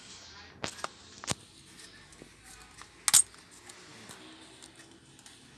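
Sharp metallic clicks and knocks from parts being handled against a microwave oven's sheet-metal chassis: three quick ones in the first second and a half, then a louder one about three seconds in.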